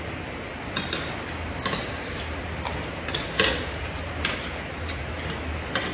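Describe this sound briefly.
Crab soup being eaten by hand and with a spoon: irregular sharp clicks and smacks scattered through, over a low steady hum.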